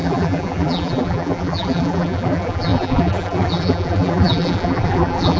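A bird chirping over and over, a short high chirp about once a second, over a steady low rumble of city traffic.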